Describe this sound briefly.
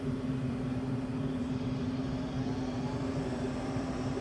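Goodman gas furnace starting on a call for heat.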